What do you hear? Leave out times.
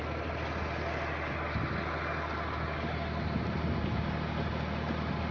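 Al Ghazi tractor's diesel engine running steadily, driving a belt-driven generator through its PTO shaft.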